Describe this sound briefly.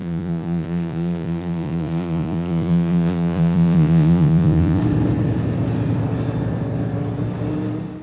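Twin Mercury Racing EU662 SCi engines, silenced by the X-haust exhaust noise reducer, driving a Fountain 38 Lightning powerboat past at about 70 km/h with water hiss from the hull.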